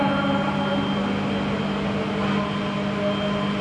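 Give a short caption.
Steady background hum of distant city traffic, with a faint low steady tone under it.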